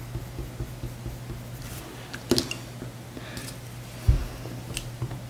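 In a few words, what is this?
pencil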